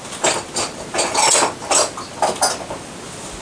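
Hand pump gun of a plastic vacuum cupping set being worked on the suction cups to draw suction: a run of short mechanical clicks and rasps, loudest about halfway through.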